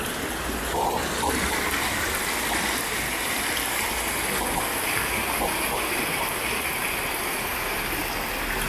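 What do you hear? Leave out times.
Muddy rainwater runoff flowing down an unpaved dirt street, a steady sound of running water.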